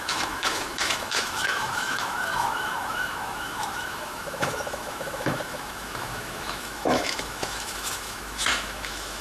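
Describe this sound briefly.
Tarot cards being dealt one by one onto a cloth-covered table: scattered soft taps and clicks at irregular intervals.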